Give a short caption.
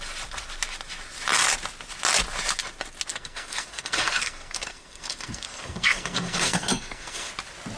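Thin metal panels of a folding camp stove clinking and clattering as they are taken from a pouch, handled and slotted together on a metal table, with several sharp clacks among the rustling.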